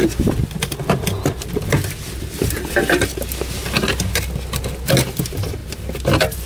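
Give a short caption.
A socket wrench and metal parts clicking, knocking and rattling as a cover plate held by a couple of 10 mm bolts is unbolted and pulled off.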